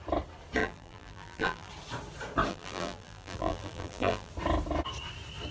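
A heavily pregnant sow grunting in a string of short grunts, the loudest about four seconds in. Near the end a thin steady high-pitched tone comes in.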